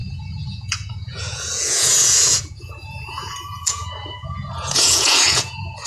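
A person eating sour fruit with chili salt: chewing, with two loud hissing breaths through the mouth. A metal spoon clicks twice against a ceramic bowl, the second click ringing briefly.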